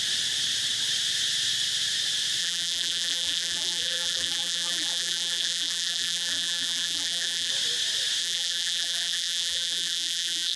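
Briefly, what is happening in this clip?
Steady, high-pitched chorus of insects, unbroken throughout.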